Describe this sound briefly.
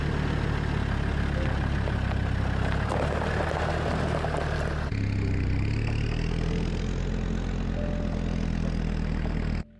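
Land Rover Defender 90 engine running as the vehicle drives off over gravel, its tyres rolling on the stones.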